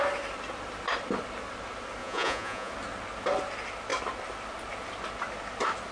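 Cats eating from a small dish on a concrete floor: about seven irregular sharp clicks and clinks against the dish, the loudest right at the start.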